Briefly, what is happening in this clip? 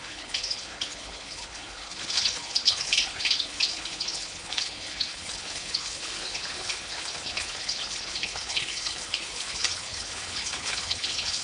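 Coated chicken deep-frying in hot oil in a steel wok.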